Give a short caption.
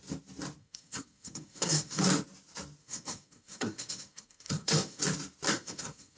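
Toilet paper rustling and crinkling as a cat claws and bats at the roll, pulling sheets off it, in quick irregular scratchy bursts.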